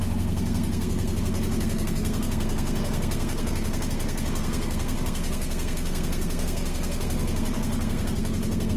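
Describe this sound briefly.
Engine of a tubewell water pump running steadily with a fast, even chugging, with water gushing from the pump's hose.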